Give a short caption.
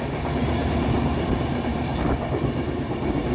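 Passenger train running at speed, heard from an open coach doorway: a steady rumble with the clickety-clack of wheels over rail joints.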